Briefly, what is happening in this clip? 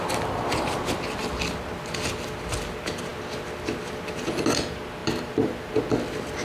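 Hex key working the screws that hold the alignment keys on the underside of a steel milling vise: scattered light metal clicks and clinks.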